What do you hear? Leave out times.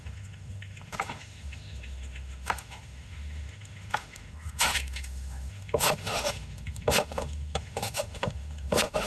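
A large knife chopping a cabbage on a wooden cutting board: a run of sharp, irregular chops.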